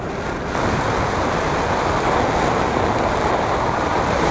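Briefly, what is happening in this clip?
Airflow rushing over the microphone of a hang glider in soaring flight.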